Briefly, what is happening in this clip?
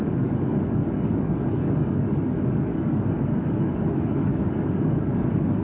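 Steady cabin noise of a Boeing 737 MAX 8 at cruise: the low rumble of its engines and the airflow, heard from a window seat inside the cabin.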